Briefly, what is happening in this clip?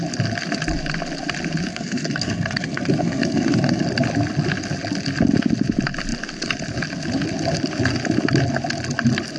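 Underwater coral reef ambience: a dense, continuous crackle of tiny clicks over a low, irregular rumble.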